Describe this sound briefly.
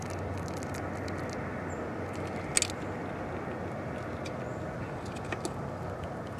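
Irregular light taps and clicks of an animal feeding on nuts at a window feeder.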